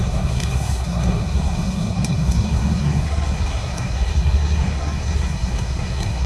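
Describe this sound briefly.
A steady low rumble with a hum in it, and faint thin high steady tones above it.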